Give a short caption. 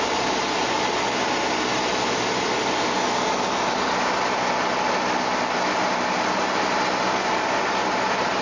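Cessna 172's piston engine and propeller heard inside the cockpit on final approach, a loud steady drone with a constant pitch.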